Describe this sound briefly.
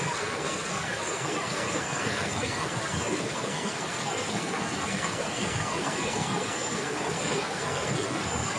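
Steady rushing noise of a river.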